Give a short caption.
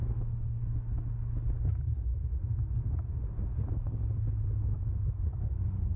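Honda S2000 roadster's four-cylinder engine running as it drives along with the top down, mixed with wind and road noise coming into the open cabin.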